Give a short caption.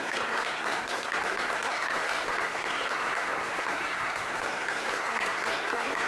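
Audience applauding steadily, a dense mass of hand claps with sharper individual claps standing out.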